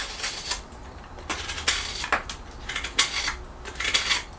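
A sharp hook knife slicing shavings from a piece of soft willow: a series of short scraping cuts, roughly one a second.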